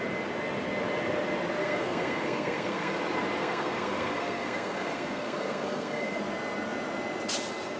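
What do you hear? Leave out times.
Taiwan Railways E200-series electric locomotive moving slowly past, a steady whir of its motors and blowers with a thin high whine.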